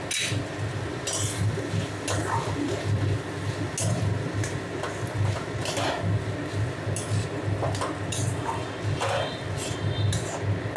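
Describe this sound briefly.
Metal spatula stirring green peas into frying masala in a metal kadai, scraping and clinking irregularly against the pan, over a low steady hum.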